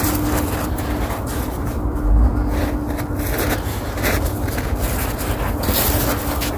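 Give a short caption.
Irregular crunching and scuffing of footsteps in fresh snow.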